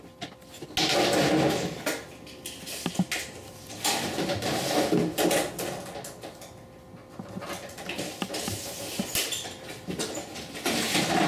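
A long vinyl siding panel being handled and slid across a saw table, with irregular rattling, scraping and flexing of the thin plastic in uneven bursts. There is no saw running.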